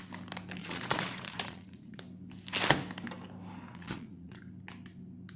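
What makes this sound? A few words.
plastic packet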